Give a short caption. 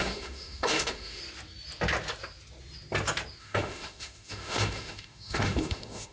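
Footsteps going down a narrow concrete spiral staircase.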